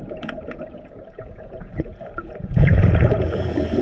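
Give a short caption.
Scuba diver breathing through a regulator, heard underwater.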